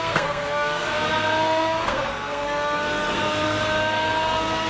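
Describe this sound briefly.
Lamborghini Murcielago R-SV GT1's 6.5-litre V12 heard from inside the cockpit, revving up hard through the gears with quick upshifts.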